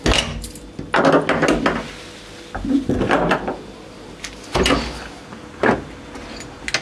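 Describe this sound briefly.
Irregular knocks, clicks and rattles of a person at a front door, handling its latch and bolt.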